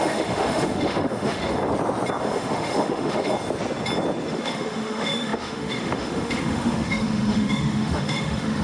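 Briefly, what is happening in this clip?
CAF Urbos tram coming along the track and passing close by, its wheel and rail noise growing louder as it nears.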